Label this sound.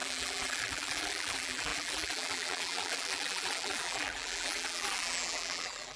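hammer drill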